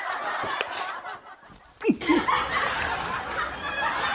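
Snickering laughter, which drops away about one and a half seconds in and starts up again sharply about two seconds in.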